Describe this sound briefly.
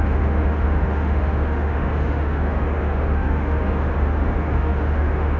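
Steady cabin noise of a jet airliner at cruise altitude, heard inside the cabin: a constant deep rumble of engine and rushing airflow that does not change.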